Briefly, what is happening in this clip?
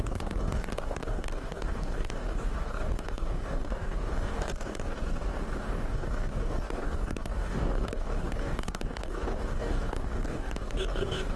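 Wind buffeting and crackling on the rider's microphone over a Bajaj Dominar 400 motorcycle's single-cylinder engine running steadily on the move.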